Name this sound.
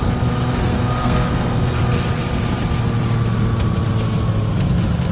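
snowmobile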